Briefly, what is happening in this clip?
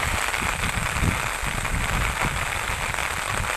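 Steady rain falling on open fields and leafy plants, an even hiss.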